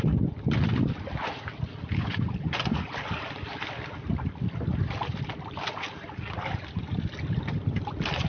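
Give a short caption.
Wind buffeting the microphone aboard a wooden outrigger boat at sea, in uneven gusts, with a faint steady hum underneath and scattered small knocks.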